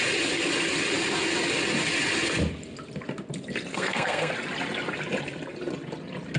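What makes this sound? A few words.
water tap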